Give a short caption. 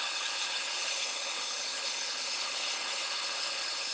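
Evolution Rage 3 mitre saw fitted with a diamond blade, running steadily as it grinds down through a steel-reinforced concrete post: an even, unbroken grinding noise.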